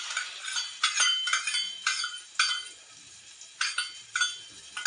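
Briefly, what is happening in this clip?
Steel cup clinking again and again against a steel saucepan as eggs are poured and knocked out of it into the hot masala.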